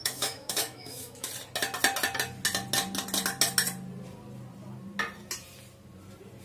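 Stainless steel bowls clinking and scraping as a chopped onion mixture is scraped out of one bowl into another. A rapid run of clinks goes on for about five seconds, then it quietens, with one last click about a second later.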